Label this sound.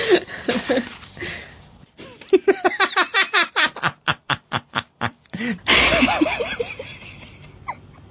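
laughter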